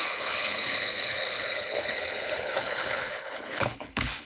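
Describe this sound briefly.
Craft knife cutting a page out of a hardback book along the spine.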